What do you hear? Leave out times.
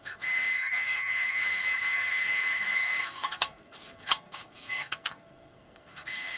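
DeWalt cordless drill drilling holes into the steel frame.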